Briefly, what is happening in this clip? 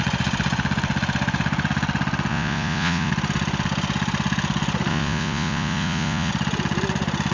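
Small single-cylinder engine of a Branco walk-behind tractor running steadily as it pulls a wooden trailer.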